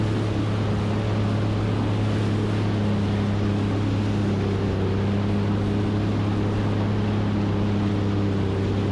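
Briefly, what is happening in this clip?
Jet ski engine running steadily under way, its pitch shifting slightly now and then with the throttle, over the rush of water spray and wind.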